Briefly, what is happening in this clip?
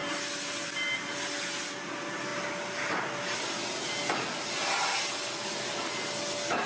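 Large hydraulic forging press and manipulator working a glowing steel billet: steady hissing machinery noise with a constant whine running under it. There are several spells of louder hissing and a few sharp knocks.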